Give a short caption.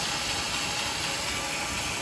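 Large band sawmill running.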